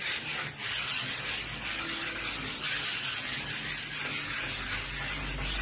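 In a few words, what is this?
sandpaper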